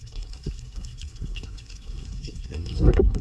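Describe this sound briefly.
Water sound heard underwater: a steady low rumble.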